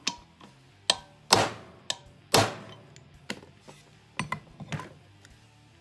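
Hammer blows on a bearing race driver, driving a new wheel bearing race into a brake drum hub until it seats on its lip. Sharp metallic strikes through the first three seconds, two of them loud and leaving the drum ringing, then lighter clanks near the end as the tool and drum are handled.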